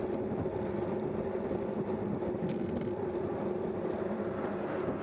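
Steady rush of wind on the microphone and road noise from a road bike riding at about 24 mph, with a faint steady hum.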